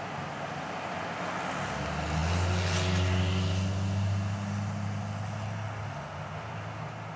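Road traffic: a car passes close by, its engine hum and road noise swelling about two seconds in and fading away by about six seconds, over steady traffic noise.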